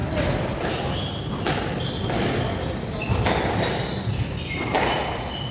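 Squash ball being hit by rackets and smacking off the court walls, a run of sharp knocks about a second apart, with short squeaks of shoes on the wooden court floor.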